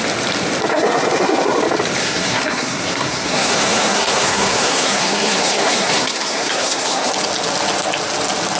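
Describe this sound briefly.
Wildfire burning through forest brush and timber: a steady crackle and hiss of burning wood.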